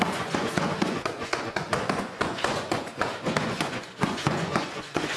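A heavy punching bag being punched by fists in padded glove-style easy hand wraps: a fast, uneven string of sharp smacks, about three a second.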